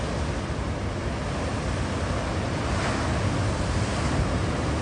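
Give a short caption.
Ocean surf.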